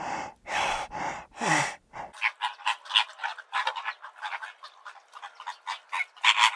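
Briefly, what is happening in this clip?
Animal calls in three short recordings. First a dense chorus of many small chirps.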